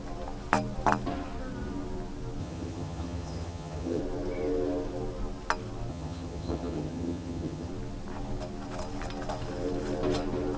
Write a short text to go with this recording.
abandoned quarry near small village Marušići, many big prominent houses in Venice, Vienna and around are build with these beautiful white stones ... many test holes were here ones, I found only one of it now, others are stuffed with sand- day 1